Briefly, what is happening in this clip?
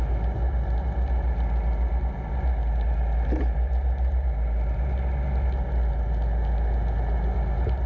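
Steady, muffled underwater rumble of water rushing past a towed camera housing, with the even hum of the towing boat's engine carried through the water. A few sharp knocks from the rig come late on, along with a brief dip in the rumble.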